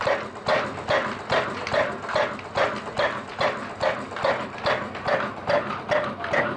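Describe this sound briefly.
Old Ruston Hornsby-type diesel engine running under load on a chakki flour mill.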